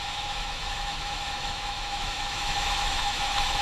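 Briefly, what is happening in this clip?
Motorcycle riding at a steady speed, its engine holding one steady whine under heavy wind rush on the microphone.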